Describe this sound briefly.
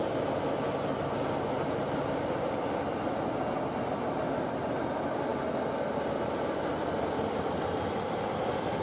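Diesel-hauled train running past: a steady rumble of locomotive and wagons on the rails.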